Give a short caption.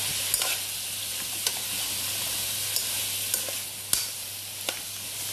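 String beans and eggplant sizzling in hot oil in a pan.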